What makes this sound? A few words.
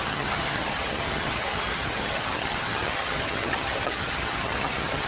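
forest ambience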